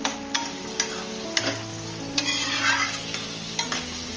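Spatula stirring diced potatoes in a kadhai of hot oil, with a steady sizzle of frying and several sharp knocks and scrapes of the spatula against the pan.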